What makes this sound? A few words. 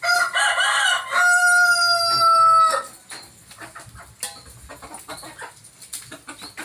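rooster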